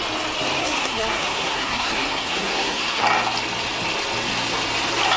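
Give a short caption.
Water sloshing and splashing in basins as hands stir and wash freshly caught river prawns.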